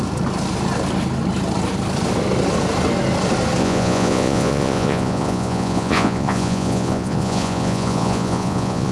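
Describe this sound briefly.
Fishing boat's engine idling steadily, an even low drone.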